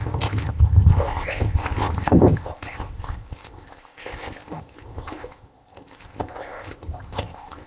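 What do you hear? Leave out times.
Wet nylon gill net being hauled hand over hand into a small outrigger boat and shaken out.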